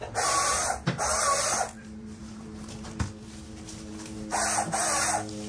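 Leafy brush rustling and scraping in bursts as cut branches are dragged through the undergrowth. A low, steady hum comes in near the end.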